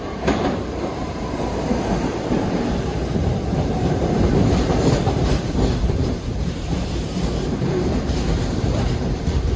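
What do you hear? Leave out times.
New York City subway train running through the station, its wheels clicking over the rail joints.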